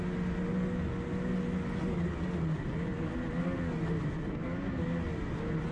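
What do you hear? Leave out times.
Two-stroke engine of a 2023 Ski-Doo MXZ Blizzard snowmobile running at trail speed, its pitch wavering up and down with the throttle.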